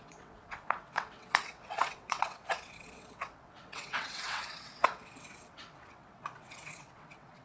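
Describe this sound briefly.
Workbench handling of a foam-card pull-back toy plane: hand cutters clicking and snipping off small pieces.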